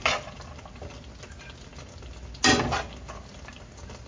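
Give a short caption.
A metal spoon scooping fried rice out of a nonstick frying pan onto a plate, giving four sharp knocks and clinks on the pan and plate.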